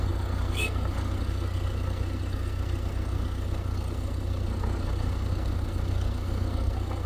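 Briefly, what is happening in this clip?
Heavy diesel engine running with a deep, steady hum.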